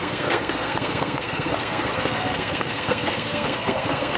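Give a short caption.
A small engine running steadily close by, a dense rattling drone, with a few short sharp clicks.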